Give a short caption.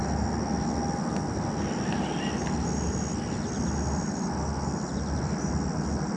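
Insects chirring steadily in one high, continuous tone over a low outdoor rumble.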